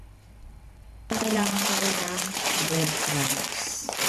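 Plastic packaging crinkling as it is handled. It starts suddenly about a second in, after a quiet start.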